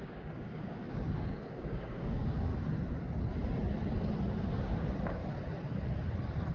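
Low engine rumble from a Boeing 777-300ER's GE90 turbofans as the airliner passes overhead on final approach and draws away. The rumble grows louder about two seconds in and holds steady.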